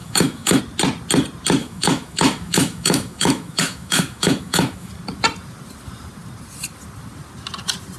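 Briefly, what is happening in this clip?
Hatchet shaving wood off the neck of an axe handle held upright on a wooden stump, trimming it to fit the axe head's eye.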